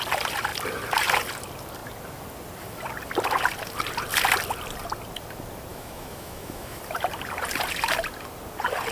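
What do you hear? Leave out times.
Lake water scooped up in cupped hands and splashed onto a face.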